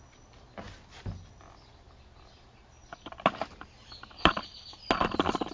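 Handling noise from wiring and plastic parts at the open alternator end of a generator: scattered clicks and taps, with a quicker run of clicks about three seconds in and a burst of scraping and rustling about five seconds in.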